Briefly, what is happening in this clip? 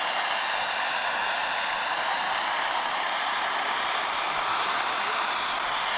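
Scale model Bell 47 helicopter with a Wren 44 turbine flying: a steady turbine whine over rotor and blade noise that shifts as the model moves around.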